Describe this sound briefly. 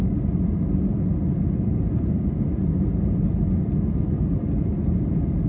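Airbus A320's IAE V2500 engines heard from inside the cabin: a steady hum with a few held tones.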